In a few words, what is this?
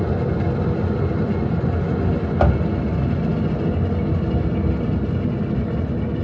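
water filling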